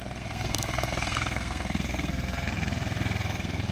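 Aircraft running on the flight line: small propeller planes' piston engines taxiing close by, with a V-22 Osprey tiltrotor's rotors turning behind them. A steady low drone with a fast pulse, growing louder about half a second in.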